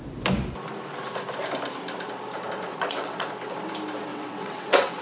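Scattered light knocks and clicks of a wall bed's back bed rail being handled and fitted against the bed frame, with the sharpest knock near the end.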